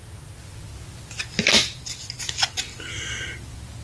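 A trading card being handled and swapped for the next: one short sliding swish a little before the middle, then a few faint clicks.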